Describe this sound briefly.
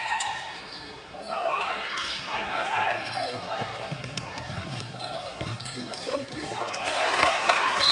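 Basketball game sounds in a gymnasium: overlapping shouts and chatter from the bench, coaches and crowd, with a basketball bouncing on the hardwood.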